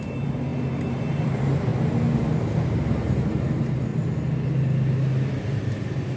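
A motor vehicle engine running with a steady low hum that grows louder after about a second and holds. A brief loud crackle comes near the end, and then the hum cuts off abruptly.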